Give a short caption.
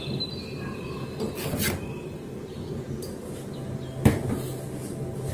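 Kitchen handling sounds: a few sharp knocks and clinks as bottles, measuring spoons and bowls are handled on the counter while dressing ingredients are measured out, over a low steady hum.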